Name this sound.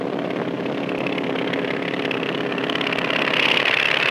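airplane engine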